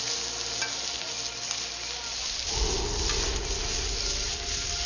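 A wood fire crackling and hissing in a metal drum stove, then, from about halfway, pork belly slices sizzling on a hot grill plate.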